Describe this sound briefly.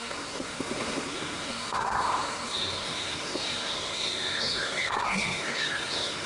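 Woodland ambience with songbirds.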